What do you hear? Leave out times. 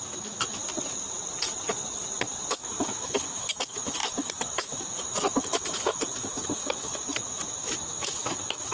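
Claw hammer prying and knocking weathered deck boards loose from a wooden ramp: many sharp, irregular knocks and cracks. Insects trill steadily and high in the background.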